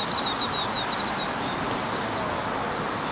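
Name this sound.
outdoor ambience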